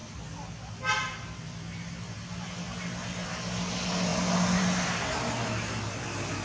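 A motor vehicle passing nearby: a steady engine drone that swells to its loudest about three and a half to four and a half seconds in, then eases off. A short horn toot sounds about half a second in.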